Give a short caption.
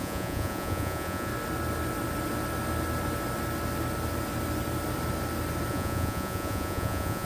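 Air-conditioner condensing unit with only its condenser fan motor running, a steady low hum and whir of fan and moving air. The compressor is not running: it draws no current, a no-cooling fault the technician suspects is a dead compressor.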